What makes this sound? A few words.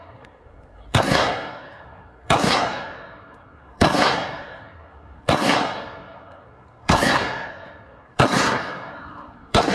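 clang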